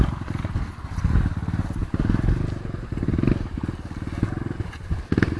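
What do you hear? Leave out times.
Dirt bike engine revving.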